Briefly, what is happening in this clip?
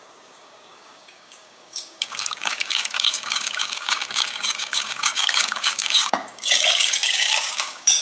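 Kitchen preparation sounds in several short bursts with quiet gaps between: a steel pot, a glass bowl and utensils clinking and clattering, and liquid being poured and stirred.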